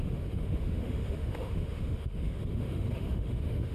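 Steady wind rumble on the microphone and water rushing past the hull of a sailboat under way, with a couple of sharp clicks near the end.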